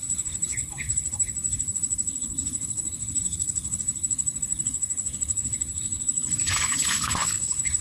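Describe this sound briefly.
Outdoor ambience of a grassy ditch bank.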